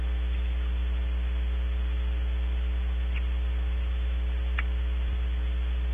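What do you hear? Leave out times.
Steady electrical hum and hiss from a nest-box camera's audio feed, with a few faint clicks.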